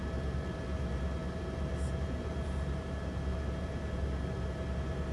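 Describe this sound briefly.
Helicopter in flight, heard from inside the cabin: a steady, loud drone of engine and rotor with a constant high turbine whine over it.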